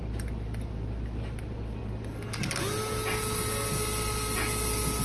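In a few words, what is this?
electric screwdriver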